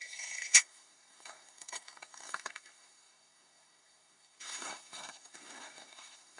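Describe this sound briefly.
A few sharp clicks.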